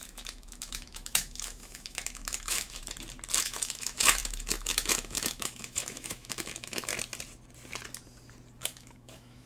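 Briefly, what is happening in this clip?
Trading-card pack wrappers crinkling and tearing as Topps Chrome packs are opened and handled, in several bursts of rustling with quieter pauses between.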